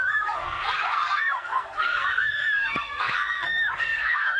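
A group of girls shrieking and laughing together: high-pitched, overlapping squeals that glide up and down.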